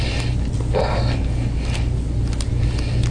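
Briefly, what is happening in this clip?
A steady low hum.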